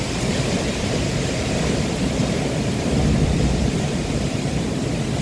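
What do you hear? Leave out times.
Wind buffeting the microphone outdoors.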